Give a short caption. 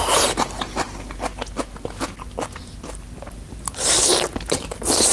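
Close-miked eating: crunchy bites and chewing of skewered vegetables, green pepper and bok choy.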